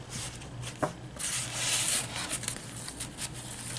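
Paper and card rustling and sliding as the tag and coffee-dyed pages of a handmade journal are handled, with a few light taps; the rustle is loudest in the middle.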